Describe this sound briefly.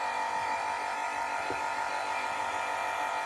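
Grundfos semi-jet water pump of about 400 W running with a steady, very loud high whine, a noise the owner puts down to worn motor bearings.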